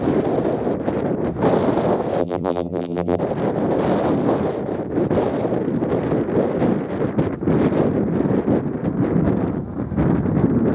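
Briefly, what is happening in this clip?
Wind buffeting the camera microphone: a loud, rumbling rush with irregular gusts throughout.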